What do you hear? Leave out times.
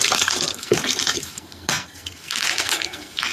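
Blocks of gym chalk being squeezed and crumbled in the hands over a tub of loose chalk powder: a dense, continuous run of crisp crunches and crumbling crackles.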